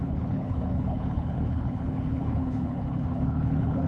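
A 4x4's engine running steadily at low revs, a low even rumble, with one short click near the end.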